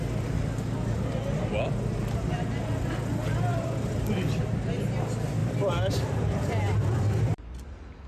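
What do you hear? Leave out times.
Busy city street ambience: a steady traffic rumble with snatches of passers-by talking.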